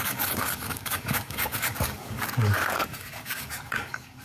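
A hand scraping and digging through gravelly sand and pebbles, with stones rubbing and clicking, and a few sharper clicks near the end.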